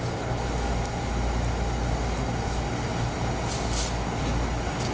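A steady low mechanical hum, with a few light clicks about four seconds in.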